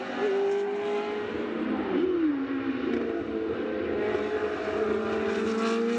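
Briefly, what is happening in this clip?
Historic 1966–1985 Formula One cars at racing speed, their engines revving up through the gears with quick upshifts, several cars in turn.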